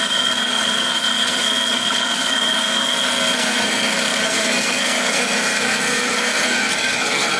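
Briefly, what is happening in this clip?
JMT HBA330 automatic horizontal band saw cutting through square metal tubing, its blade and drive giving a steady whine.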